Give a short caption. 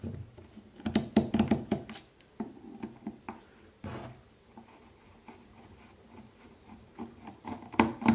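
Scattered clicks, scrapes and knocks of a screwdriver and hands working on the plastic housing of a Dali Katch G2 speaker on a wooden bench, as its screws are taken out.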